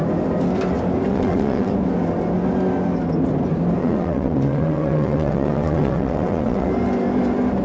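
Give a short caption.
Opel Kadett GSi 16V rally car's four-cylinder 16-valve engine at full stage pace, heard from inside the cabin. The revs climb and drop again and again as the driver accelerates, shifts and brakes for corners.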